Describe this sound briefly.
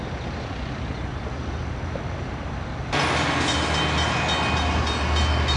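Diesel locomotive pulling away with a low, steady engine rumble.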